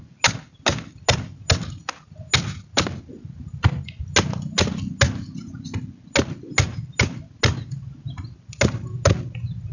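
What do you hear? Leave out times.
Machete chopping into the husk of a young coconut.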